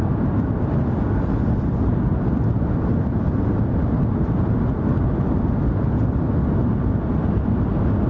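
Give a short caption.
Steady low rumble of an N700 series Shinkansen heard from inside the passenger car as it runs at speed.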